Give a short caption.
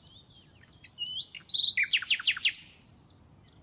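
A songbird singing.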